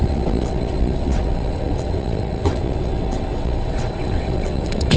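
Fishing boat's engine running steadily, with one sharp knock near the end.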